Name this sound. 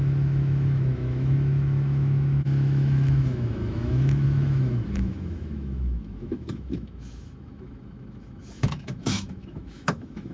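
car engine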